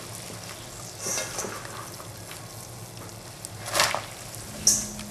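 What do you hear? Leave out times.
Water at a rolling boil bubbling in a pot, with a few brief splashes and knocks as handfuls of oyster mushrooms are dropped in to blanch.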